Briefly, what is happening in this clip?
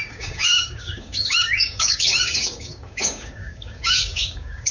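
A flock of caged lovebirds and other small parrots chattering nonstop: many overlapping shrill chirps and squawks, some sliding quickly up or down in pitch.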